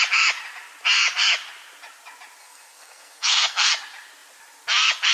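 Eurasian jay giving harsh screeches in quick pairs: four pairs, a second or more apart.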